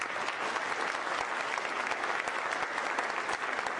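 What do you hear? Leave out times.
Audience applauding, many hands clapping. It starts suddenly and holds steady.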